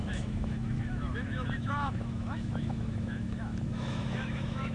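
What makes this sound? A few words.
voices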